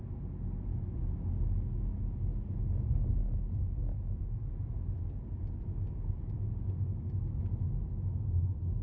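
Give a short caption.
Steady low rumble of a car driving on a city road, heard from inside the cabin: tyre and engine noise with no sharp events.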